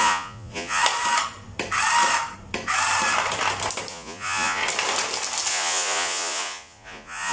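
Huina RC dump truck's tipper-bed lift mechanism whirring in short bursts, one about every second, as the bed rises. About five seconds in comes a longer rattling rush of about two seconds as stones slide off the tilted bed into a plastic basket.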